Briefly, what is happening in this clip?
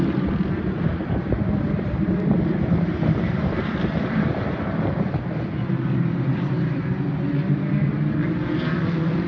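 A pack of British Touring Car Championship racing cars running hard past the trackside, their turbocharged two-litre four-cylinder engines blending into one continuous engine noise whose pitches rise and fall as cars pass and change gear. A little wind on the microphone.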